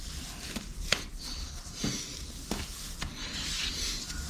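Stretchy fabric neck gaiter rustling faintly as it is pulled over the head and face, with a few soft ticks of handling.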